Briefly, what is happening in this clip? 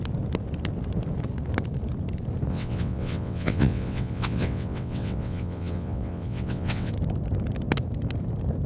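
Wood fire crackling in a fireplace: irregular sharp pops and snaps, a handful louder than the rest, over a steady low rumble.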